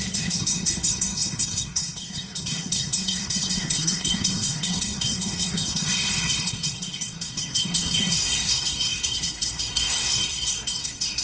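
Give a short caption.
Union Pacific freight train rolling slowly through a grade crossing. The crossing's Griswold mechanical bells ring steadily throughout.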